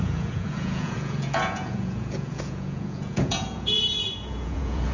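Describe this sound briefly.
Steady low roar under a wok of chowmein on a street stall's gas burner, with a few sharp knocks.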